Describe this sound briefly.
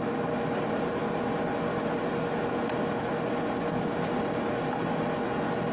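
Steady room tone.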